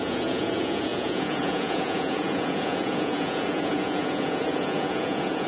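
Steady, loud turbine roar of a parked jet airliner running on the ramp, heard from beneath the aircraft by its main landing gear, without any change in pitch or level.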